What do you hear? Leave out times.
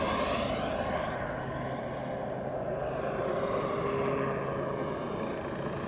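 Jakadofsky PRO X turbine and main rotor of a 1:5-scale Bell AH-1W Super Cobra model helicopter in flight: a steady high turbine whine over rotor noise.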